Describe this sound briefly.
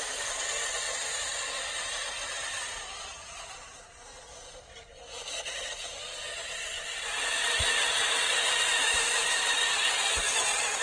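Roc Hobby 1/12 Kubelwagen RC car's electric motor and gearbox whining as it drives over gravel, with noise from the tyres on the stones.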